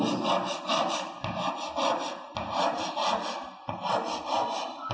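Chalk scraping on a chalkboard in quick repeated strokes as a drawing is shaded in, with several sharp taps of the chalk against the board.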